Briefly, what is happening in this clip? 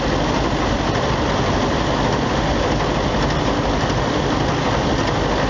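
Vintage combine harvester at work: its engine and threshing machinery run as a loud, steady mechanical din. The tone shifts abruptly a few times.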